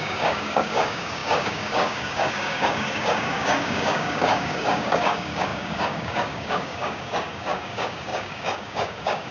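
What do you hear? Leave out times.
Steam locomotive hauling a train of coaches away, its exhaust chuffing in a steady beat with hiss. The beat quickens as the train gets under way and fades as it draws off.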